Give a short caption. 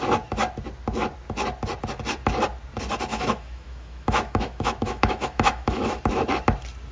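Ballpoint pen writing on paper: quick, irregular scratching strokes in runs, with a few short pauses where the pen lifts.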